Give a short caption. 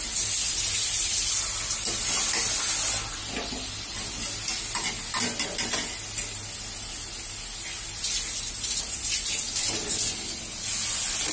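Peas pakoda fritters deep-frying in hot oil in a steel kadai, sizzling steadily, with scattered short clinks of a wire spider strainer against the pan.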